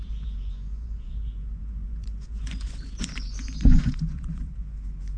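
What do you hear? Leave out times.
A lemur foraging in dry leaf litter right beside the microphone.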